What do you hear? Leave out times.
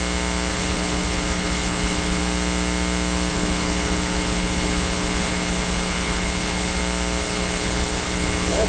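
Steady electrical mains hum, with a stack of evenly spaced overtones, takes over the audio track and no game sound comes through.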